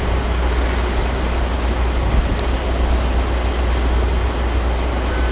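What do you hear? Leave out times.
Steady low rumble under a hiss of outdoor background noise.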